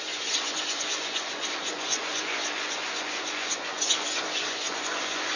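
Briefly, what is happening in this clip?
Force dryer set on low, blowing air through a hose and nozzle onto a dog's wet curly coat: a steady rush of air over a constant motor hum, fluttering and swelling as the nozzle moves through the coat.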